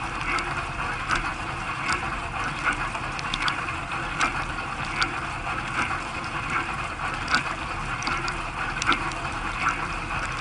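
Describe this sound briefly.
Dishwasher wash cycle heard from inside the tub: water jets spraying and splashing steadily over the dishes and rack.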